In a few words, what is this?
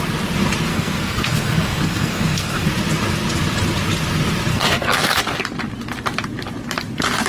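plastic bag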